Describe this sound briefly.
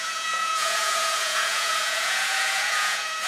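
Suction fan of a remote-control wall-climbing toy tank running with a steady high-pitched whine over a hiss of rushing air, holding the tank against the wall as it drives.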